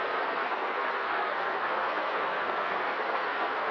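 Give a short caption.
Studio audience applauding, a steady, even clapping without a break, heard through an old radio broadcast recording.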